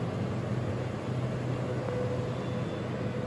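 Steady vehicle rumble with a low hum, and a faint high whine joining about one and a half seconds in.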